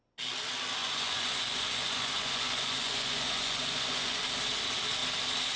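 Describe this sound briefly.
Power drill boring a hole up through the wooden bottom of a kitchen cabinet.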